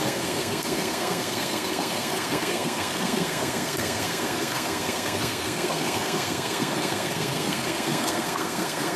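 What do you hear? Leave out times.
Steady rush of stream water, with a few sharp knocks scattered through it.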